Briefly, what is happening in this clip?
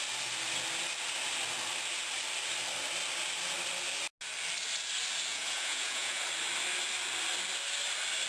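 HO-scale model train running on its layout, a steady whirring hiss of motor and wheels on the track.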